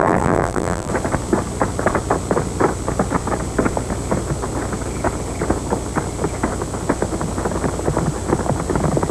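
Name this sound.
horse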